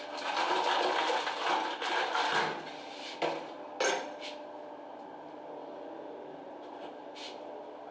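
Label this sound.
metal fittings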